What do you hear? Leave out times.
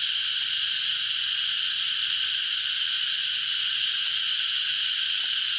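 Steady, dense, high-pitched chorus of small calling animals, unbroken throughout.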